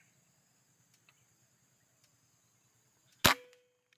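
A single air rifle shot fired at doves perched on a branch: one sharp crack about three and a half seconds in, followed by a brief ringing tone.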